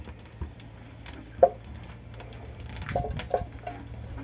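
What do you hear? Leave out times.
Freshly lit wood fire crackling in a wood-fired pizza oven: scattered small clicks and pops.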